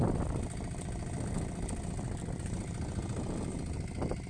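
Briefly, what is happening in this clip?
Fishing boat's engine idling steadily.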